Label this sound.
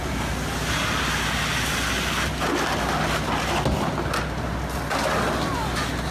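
engine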